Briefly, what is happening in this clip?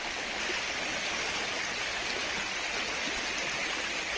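Steady rain falling on a lake's open water, an even hiss with no single drops standing out.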